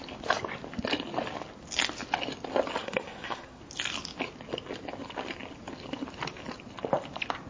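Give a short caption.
Eating cheesy poutine (gravy-soaked fries with melted cheese) off a fork: chewing and wet mouth sounds, with many irregular small clicks.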